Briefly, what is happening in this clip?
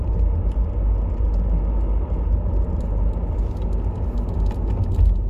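Steady road and engine rumble inside the cabin of a moving car.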